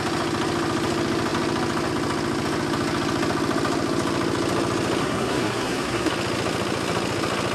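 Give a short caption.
Fortuner R175 single-cylinder diesel engine running steadily while belt-driving a generator.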